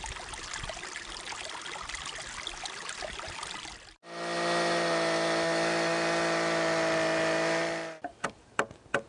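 A crackling hiss for the first half, then a Stihl chainsaw running at a steady high speed for about four seconds before it cuts off. It is followed by short scraping strokes, about three a second, of a slick paring wood out of a log pocket.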